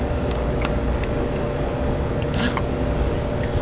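A few faint, short clicks of a Flipper Zero's directional-pad buttons being pressed, over a faint steady hum.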